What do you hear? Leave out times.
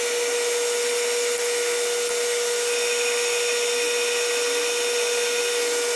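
Lathe running at a steady speed, giving a steady hum with a clear tone, while a parting tool cuts a shallow groove in the spinning part.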